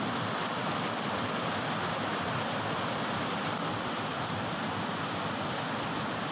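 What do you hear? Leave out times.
Whitewater of a small stream cascade pouring over rocks.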